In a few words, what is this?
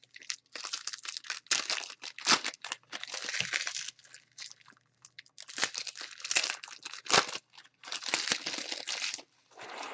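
card pack wrapper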